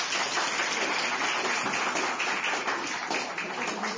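A roomful of people applauding: dense clapping that thins out near the end.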